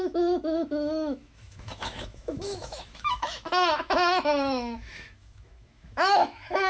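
A young child laughing in three bursts of quick, high-pitched 'ha-ha' pulses, the last burst the loudest.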